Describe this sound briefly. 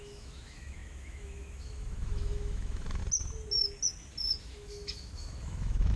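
Wetland ambience.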